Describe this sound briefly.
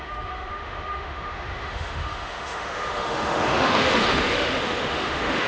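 Level-crossing warning bell ringing steadily as a high multi-tone ring.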